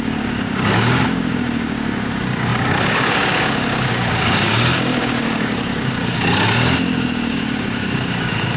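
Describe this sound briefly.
Massey Ferguson 245 DI Planetary Plus tractor's 46 HP three-cylinder direct-injection diesel engine idling in neutral just after starting. The engine note wavers slightly.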